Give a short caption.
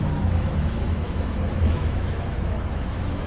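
Steady low background rumble with no speech.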